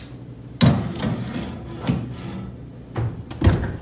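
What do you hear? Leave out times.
Clunks and knocks of an oven rack and pie dish as the dish is slid into a built-in oven.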